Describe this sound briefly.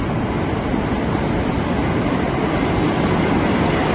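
Metro train pulling into an underground station, its rumble growing steadily louder as it comes alongside the platform.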